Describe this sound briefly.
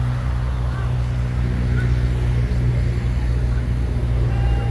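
Open-air football match sound: players' distant shouts and calls over a steady low rumble.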